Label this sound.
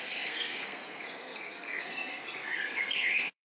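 birds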